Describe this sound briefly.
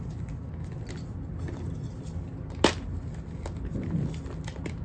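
Fingers crushing and crumbling pieces of dyed-and-dried pink blocks into powder: a soft continuous crunching and crumbling, broken by scattered sharp snaps as chunks break, a few of them louder.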